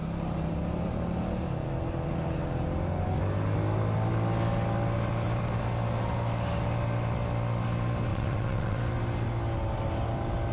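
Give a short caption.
Italika D125 scooter's 125 cc engine running on the move, its note rising and falling repeatedly with the throttle, over a steady rushing noise.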